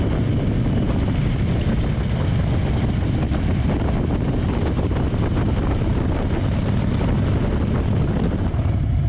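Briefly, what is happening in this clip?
Motorcycle riding on the road: a loud, steady rumble of engine and wind on the microphone, heaviest in the low end.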